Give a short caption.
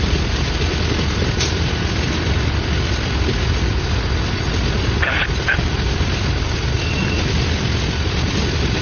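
Steady low rumble of Norfolk Southern diesel locomotives running in a rail yard, with wind buffeting the microphone.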